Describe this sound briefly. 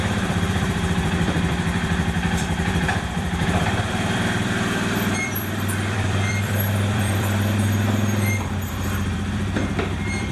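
ATV engine running loud and steady after starting.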